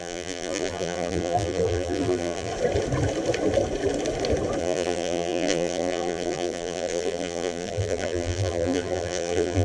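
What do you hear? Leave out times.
Underwater ambience picked up by a camera in a waterproof housing: a steady, muffled water noise with a few faint ticks and irregular low thumps.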